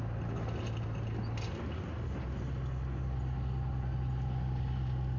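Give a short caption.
Vehicle engine droning steadily while driving at highway speed, heard from inside the cab.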